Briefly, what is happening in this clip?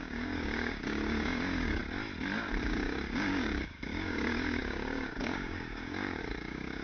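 Honda CRF450R four-stroke dirt bike engine revving hard under load up a hill climb.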